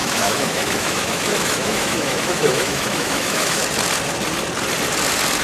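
Outdoor street ambience around a gathered press crowd: a steady hiss with faint, indistinct voices now and then. Shortly before the end the sound cuts abruptly to a much louder, dense din.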